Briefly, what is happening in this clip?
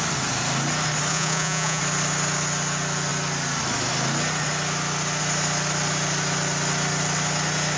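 Engine of a portable band sawmill running steadily while the blade cuts a log.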